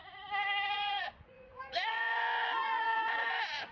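A goat screaming in two long, wavering calls, the second starting about two seconds in and lasting longer.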